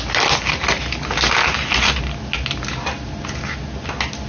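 Thin polyurethane bag crinkling as it is laid over a pocket watch dial and pressed flat with the fingers. A few brief rustles, the loudest about half a second in and another cluster around a second and a half, then faint small crackles.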